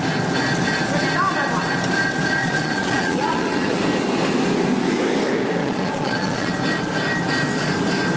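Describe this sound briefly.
LFQ slitter rewinder running, its rollers and slitting shafts carrying a printed web: a steady mechanical noise with a constant high whine.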